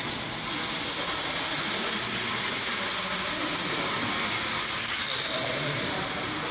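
Electric motor and 6x8 wooden racing propeller of a control-line model X-Wing fighter running steadily as the plane flies its circles, a steady hiss with a faint high whine, swelling slightly about four and a half seconds in.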